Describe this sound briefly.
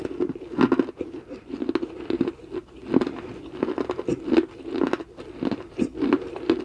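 Close-up chewing and crunching of dry baked clay from miniature terracotta pots, dense rapid crunchy bites throughout.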